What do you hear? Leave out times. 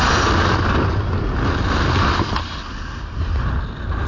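Loud wind rush buffeting the microphone of a skydiver's camera in freefall.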